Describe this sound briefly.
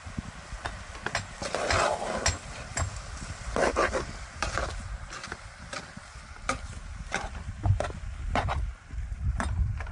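A utensil stirring and scraping food in a cooking pan.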